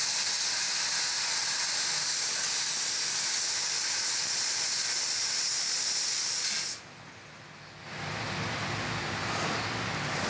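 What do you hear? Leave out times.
3 kW fiber laser cutting thin metal sheet.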